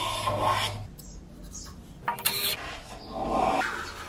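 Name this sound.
hand tool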